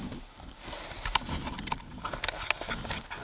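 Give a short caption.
Hands handling a removed stock steering wheel and working a small white plastic connector clip free from its back: irregular plastic clicks and knocks over a low handling rumble.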